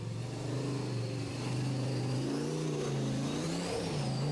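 Formula Offroad buggy engine held at steady revs, then revved up and down several times from about halfway as the buggy climbs a steep dirt slope. A high whine rises and falls along with the revs.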